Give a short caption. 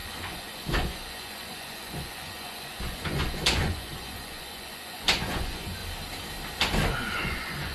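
Sewer inspection camera and its push cable being worked back and forth in a drain line: irregular knocks and clicks over a low rumble of handling.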